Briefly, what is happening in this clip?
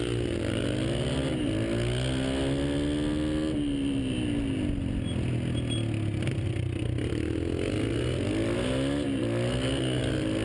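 Dirt bike engines riding a motocross track.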